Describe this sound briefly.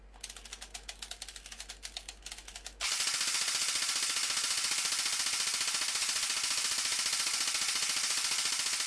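Prototype Shoei MG42 airsoft electric gun with a high-cycle motor firing on full auto. It starts as a fast stream of clicks with a brief break.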